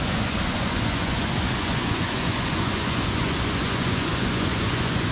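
Rushing water from a river and waterfall, a steady, even roar with no breaks.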